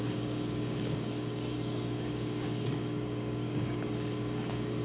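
Steady low hum of a large room's background machinery, with a few faint taps.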